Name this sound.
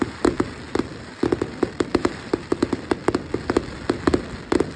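fireworks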